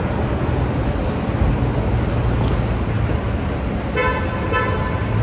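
A vehicle horn toots briefly about four seconds in, over a steady low rumble of road traffic and idling vehicles.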